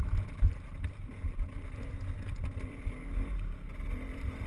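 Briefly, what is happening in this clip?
Small motorboat engine running steadily, with wind buffeting the microphone in irregular low gusts.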